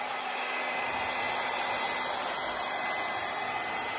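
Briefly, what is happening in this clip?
Small handheld hair dryer switched on and running steadily.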